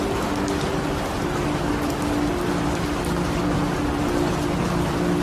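Recorded steady rain, an even hiss with scattered drop ticks, with soft low steady tones humming underneath that fade in and out: a rain-sound delta-wave relaxation track.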